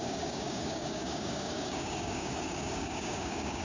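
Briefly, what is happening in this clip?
White water of a river pouring through a narrow rock gorge below a waterfall: a loud, steady rush.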